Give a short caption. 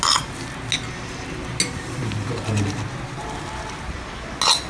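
Metal spoon tapping and scraping against a ceramic bowl and a glass mixing bowl, in several runs of quick clinks.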